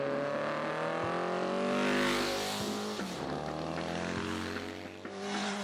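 Classic racing motorcycle engines passing close by on the road, one after another: the engine note climbs as each bike approaches and drops as it goes past. Loudest about two seconds in, with another bike coming up near the end.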